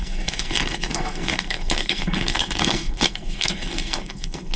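Clear plastic packaging bag crinkling and crackling in quick irregular bursts as it is handled and opened by hand.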